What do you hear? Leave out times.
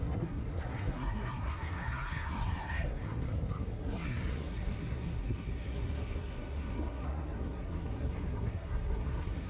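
Wind rushing over the microphone of a camera mounted on a moving mountain bike, with a steady low rumble of tyres rolling over grass and dirt. Voices call out a few times over it.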